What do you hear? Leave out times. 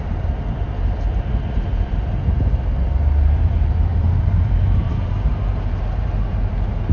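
Diesel locomotive moving slowly.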